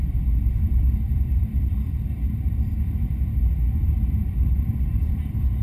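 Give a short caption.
Cabin noise inside a Boeing 777-200 airliner on its descent.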